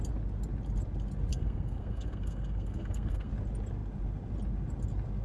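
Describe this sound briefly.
Steady engine and road rumble heard inside a moving Ford's cabin.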